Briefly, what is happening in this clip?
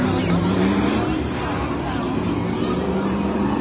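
Limited late model race car engines running around a short oval at moderate speed, a steady drone with the pitch of individual cars sliding up and down as they pass.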